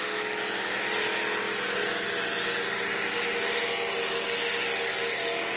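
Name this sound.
boat engine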